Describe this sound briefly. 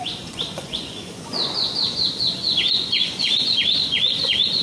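A bird calling: a faint series of short rising chirps.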